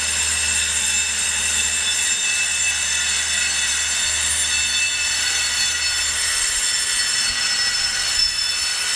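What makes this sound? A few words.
circular saw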